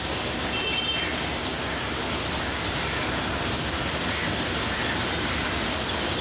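Low rumble of an approaching train's diesel locomotive, far off and growing slowly louder, with a few short bird chirps about half a second in.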